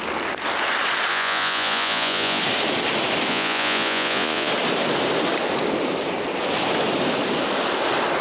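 Waves breaking and washing up a pebble beach: a steady rush of surf that swells and eases.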